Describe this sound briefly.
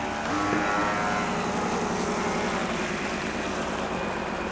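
An engine running.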